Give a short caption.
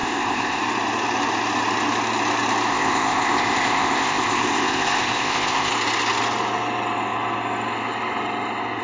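Rice combine harvester running steadily as it cuts standing rice, a continuous mechanical noise that grows louder as the machine comes closer.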